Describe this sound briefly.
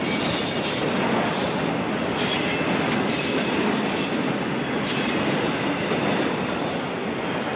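Freight train of autorack cars rolling past close by.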